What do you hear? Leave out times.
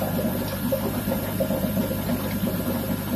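Aquarium filtration running: a steady hum under a constant, rustling rush of moving water.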